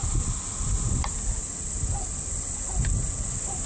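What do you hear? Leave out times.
Steady high-pitched chirring of field insects, with gusts of wind buffeting the microphone in low rumbles.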